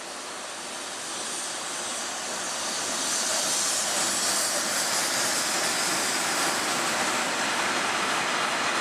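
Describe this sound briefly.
Vintage electric locomotive and a train of old passenger coaches passing on the track.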